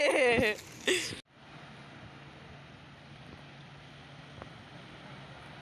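A person's voice calls out briefly, then the sound cuts to steady, even beach ambience of calm surf and open air, with a faint low hum underneath.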